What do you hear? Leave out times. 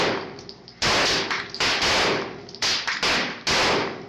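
Gunshots from a semi-automatic pistol: a long, irregular string of about twenty sharp shots, each with a short ringing tail. Some shots are much louder than others.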